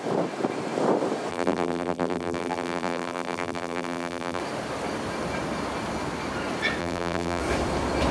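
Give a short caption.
A Freightliner Class 66 diesel locomotive, with its two-stroke V12 engine running, hauls an intermodal container train past. It grows slowly louder as it nears, with wheels clicking over the pointwork and a thin, steady wheel squeal.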